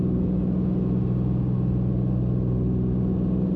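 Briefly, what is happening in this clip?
Cessna 210K Centurion's six-cylinder engine and propeller droning steadily at climb power just after takeoff.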